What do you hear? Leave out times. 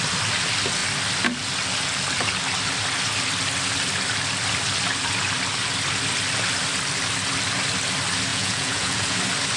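Breaded chicken pieces deep-frying in a stainless steel fryer of hot oil, a steady dense sizzle.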